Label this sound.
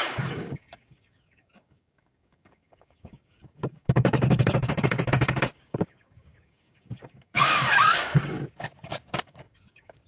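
electric drill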